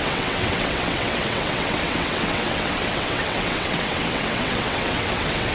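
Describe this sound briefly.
Steady faint hiss with no distinct events.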